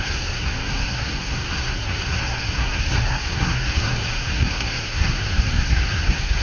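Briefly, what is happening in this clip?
Speedboat's outboard motor running steadily at speed, a constant low hum, with wind buffeting the microphone and water rushing along the hull and wake.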